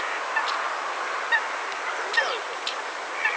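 Waterfowl calling: four short, high calls about a second apart, one with a falling pitch, over a steady background hiss.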